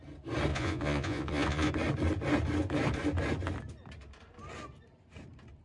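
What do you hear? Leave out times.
Hand saw cutting through a plywood board with rapid back-and-forth strokes, in four runs broken by short pauses.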